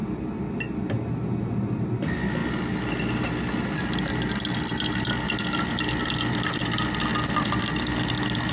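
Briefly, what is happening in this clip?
Café Affetto automatic espresso machine making an espresso.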